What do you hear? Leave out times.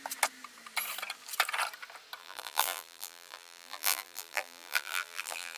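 Screws being undone and the sheet-metal cover of a cassette deck being handled, making a scattered run of light metallic clicks and clinks.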